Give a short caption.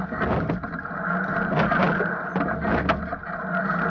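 Sweep-oar rowing shell under way at a steady stroke.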